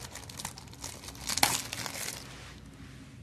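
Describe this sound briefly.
Plastic shrink wrap crinkling and tearing as it is peeled off a DVD case, in scattered crackles.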